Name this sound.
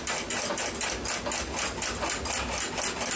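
clock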